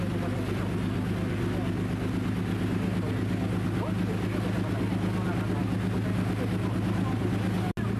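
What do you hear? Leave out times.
A cruise boat's engine drones steadily with a low hum, over the rush of water and wind.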